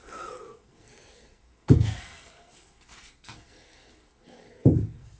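A heavy training weight slammed down onto a rubber floor mat twice, about three seconds apart, each a loud heavy thud. Hard breathing and a short grunt come between the slams.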